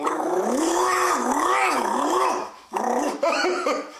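A loud growling roar standing in for the MGM lion's roar, its pitch wavering up and down for a couple of seconds. After a brief break come shorter, choppier roars near the end.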